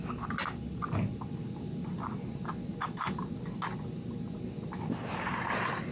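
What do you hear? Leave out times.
Scattered small clicks and light taps from a First Gear 1/34 scale toy garbage truck and its toy dumpster being handled and moved about, over a steady low hum.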